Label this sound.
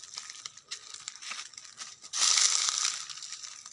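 footsteps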